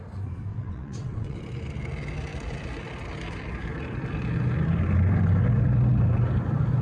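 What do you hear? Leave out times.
Aerosol can of Great Stuff expanding foam spraying through its straw with a hiss.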